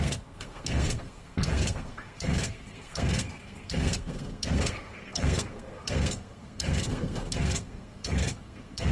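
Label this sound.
water pump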